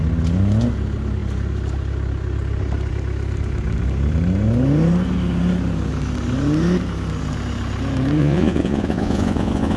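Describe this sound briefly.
Off-road 4x4's engine revving up and dropping back again and again over a steady low rumble.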